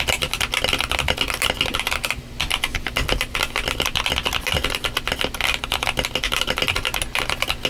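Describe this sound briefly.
Steady rapid typing on a Sikakeyb SK1 mechanical keyboard with an FR4 plate, Kailh Box Cream linear switches and NK Sand keycaps: a dense stream of keystroke clacks.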